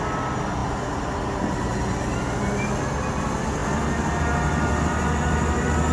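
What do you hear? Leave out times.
Caterpillar 990 wheel loader's diesel engine working under load while it lifts and tips a bucket of material into a truck trailer.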